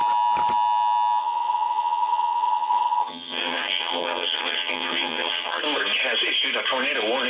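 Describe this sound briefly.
Emergency Alert System broadcast over FM radio. It opens with two buzzy SAME header data bursts.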